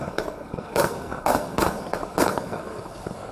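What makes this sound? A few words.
firework cake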